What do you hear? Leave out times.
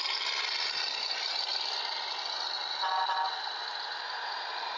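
Radio-controlled scale model trucks running steadily along the track.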